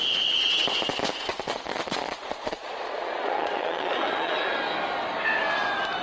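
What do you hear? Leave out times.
Fireworks going off.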